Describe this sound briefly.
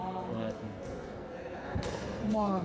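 A basketball bouncing a few times on a gym's hardwood floor, with people calling out in the gym.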